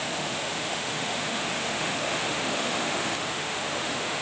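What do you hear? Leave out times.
Shallow rocky stream rushing over stones and a small cascade: a steady, even rush of water.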